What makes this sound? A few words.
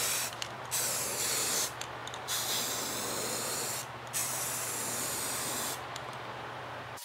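spray paint can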